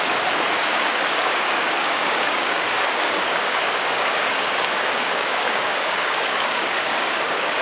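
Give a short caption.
Shallow river at low water running over and around stepping stones and concrete blocks: a steady rushing babble with a few faint small splashes.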